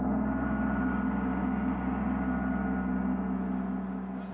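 A single deep ringing tone, struck once just before and held, slowly fading over about five seconds with a slow wavering throb in it.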